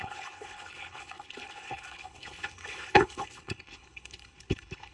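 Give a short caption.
Water trickling from a garden hose onto a wooden board and wet ground as leafy herbs are rinsed under it, with scattered light clicks and one sharp knock late on.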